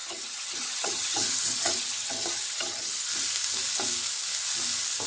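Chopped onions and chana dal sizzling in hot oil in a nonstick kadai, stirred with a spatula that scrapes across the pan about twice a second.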